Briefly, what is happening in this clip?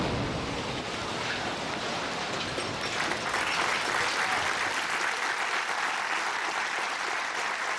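Studio audience applauding, starting suddenly and carrying on at a steady level.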